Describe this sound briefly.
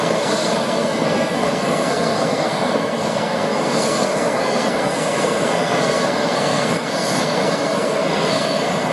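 Jet aircraft engines running steadily: an even, dense rush of noise with a faint steady whine over it.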